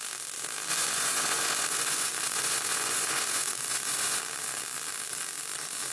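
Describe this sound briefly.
MIG welding arc from an ESAB Fabricator welder, burning steadily as a bead is laid on steel plate.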